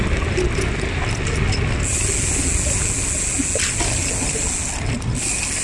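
Steady rumble of wheels rolling over pebble-textured paving, with a high, steady hiss that comes in about one and a half seconds in and drops out briefly near the end.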